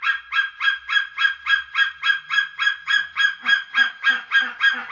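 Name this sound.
eagle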